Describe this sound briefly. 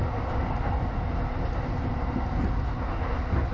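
Interior running noise of a JR Chuo Line E233-series electric commuter train at speed: a steady rumble of wheels on rail under a steady hum, with occasional clacks over rail joints.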